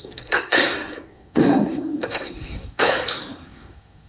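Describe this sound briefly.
A thin metal tool scraping and tapping around the rocker arms and valve springs of an air-cooled VW engine's cylinder head, in old sludge: irregular sharp clicks and short scrapes with brief pauses between them.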